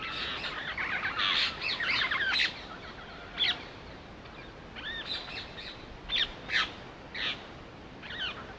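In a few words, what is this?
bird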